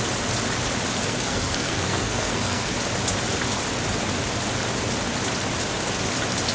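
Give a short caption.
Steady rain shower falling on leafy trees.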